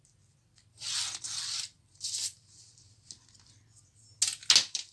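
Fabric rustling as cloth is handled, in three bursts: one lasting about a second, a short one, and a sharper cluster of clicks near the end.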